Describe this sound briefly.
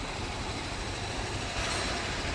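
Road traffic passing by.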